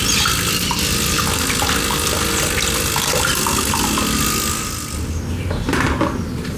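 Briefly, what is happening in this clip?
Water churned and splashed in a plastic tray by a small battery-powered motor held at the surface, coming in hissing bursts.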